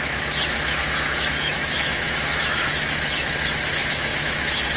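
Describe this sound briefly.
Level-crossing warning bells ringing with barriers down: a steady, evenly repeated series of short high strikes over a low steady hum.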